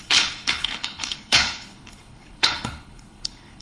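Tarot cards being handled, giving about six separate sharp taps and snaps. The loudest comes about one and a half seconds in.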